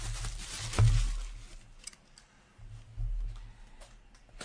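Cardboard hockey card box being handled and opened on a table: one sharp knock about a second in, then soft cardboard scrapes and small clicks, over a low hum.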